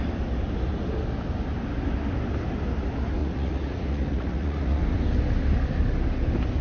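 Outdoor street ambience made of a steady, flickering low rumble, mostly wind buffeting the microphone, with no distinct event standing out. It swells a little about five seconds in.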